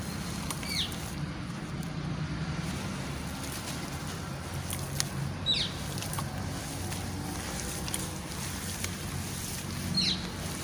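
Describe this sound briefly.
Hands crumbling dry, crunchy gritty cylinders into a pan of muddy water: soft crunching with grit pattering down into the wet mush, over a steady low rumble. A few short falling bird chirps sound now and then.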